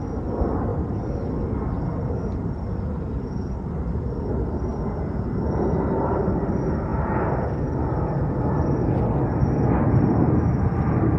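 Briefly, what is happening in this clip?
Twin-engine jet airliner passing overhead, its engines making a steady rumble that grows louder as it comes closer.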